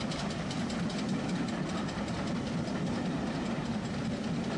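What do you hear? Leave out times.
A steam locomotive hauling passenger coaches passes, with its steam hiss and the coaches' wheels clattering over the rail joints, growing louder as it nears.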